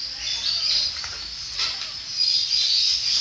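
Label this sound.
bird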